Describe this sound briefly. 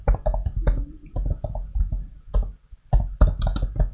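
Typing on a laptop keyboard: quick runs of key clicks broken by short pauses.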